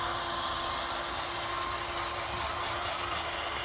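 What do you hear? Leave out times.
Radio-controlled model airplane flying overhead.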